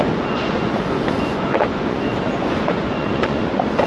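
Steady outdoor hiss of wind and distant city traffic, with a few sharp taps roughly a second apart: footsteps on stone paving.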